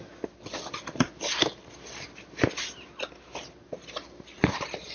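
White evenweave cross-stitch fabric being unfolded and handled, rustling in an irregular run of short crinkles and rubs.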